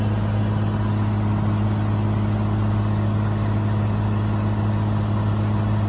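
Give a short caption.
Cessna 182's piston engine and propeller droning steadily in cruise, heard inside the cabin, with a constant low hum and airflow noise and no change in pitch.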